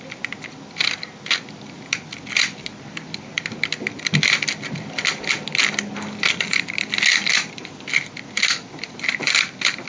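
Rubik's Cube layers being twisted by hand: more than a dozen sharp plastic clicks and clacks at an uneven pace, about one turn a second, some louder than others.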